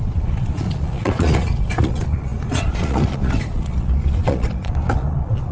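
A BMX bike being set down against a stone ledge: one loud metallic clank about a second in, then a few lighter knocks and rattles from the frame and parts.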